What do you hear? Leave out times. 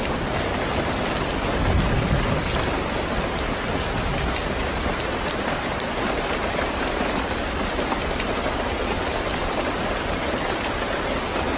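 Steady rain falling.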